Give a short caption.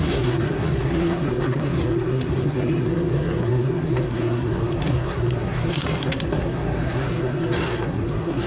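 R62A subway car standing at a station with a steady hum from its onboard equipment over a low rumble, with a few faint clicks and knocks.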